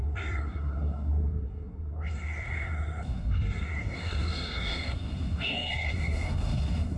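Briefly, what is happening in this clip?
Hungry stray cats meowing for food.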